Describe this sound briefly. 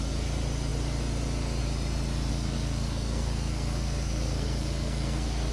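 Wood-Mizer LT40 portable bandsaw mill running, its engine driving the band blade through an ash log.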